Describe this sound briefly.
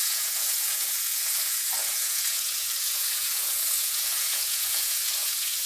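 Cauliflower florets sizzling in hot oil in a nonstick pan while being stirred with a silicone spatula, a steady hiss with occasional soft knocks and scrapes of the spatula against the pan.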